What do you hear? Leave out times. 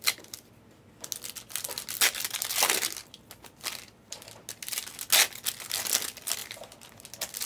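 Plastic and foil card-pack wrappers crinkling and tearing in irregular bursts as trading-card packs are handled and opened.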